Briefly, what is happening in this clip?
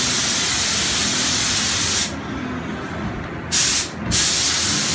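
Spray gun hissing steadily as clear top coat is sprayed onto oak cabinets.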